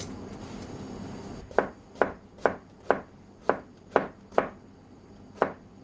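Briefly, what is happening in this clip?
Japanese vegetable knife slicing a cucumber on a cutting board.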